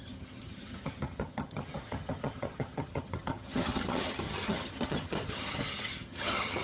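Fingers drumming quickly on an upholstered couch armrest, about six light taps a second, followed by three louder thumps a little past the middle.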